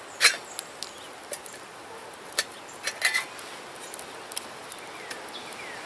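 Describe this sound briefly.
Metal canteen cup and its lid clinking and clattering in four short bursts as the cup is handled and set on a campfire, over a steady background hiss.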